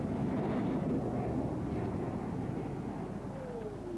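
Steady jet aircraft rumble that slowly fades, with a whine falling in pitch beginning near the end.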